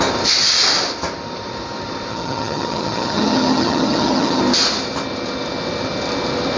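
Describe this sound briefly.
Vertical form-fill-seal pouch packing machine running steadily.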